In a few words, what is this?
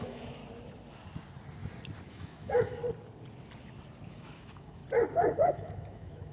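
dog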